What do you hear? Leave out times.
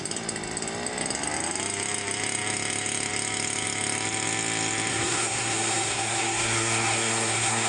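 Gasoline engine of a belt-driven gas hexacopter running and spinning its propellers.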